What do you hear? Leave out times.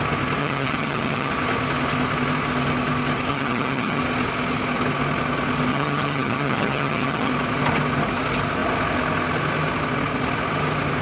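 Backhoe loader's diesel engine running steadily as the front bucket is tipped and raised.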